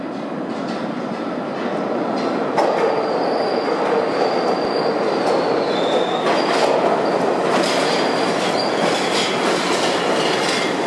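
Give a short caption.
New York City Subway R62 train entering the station and braking to a stop: a steady, loud rumble with many clicks of wheels over rail joints.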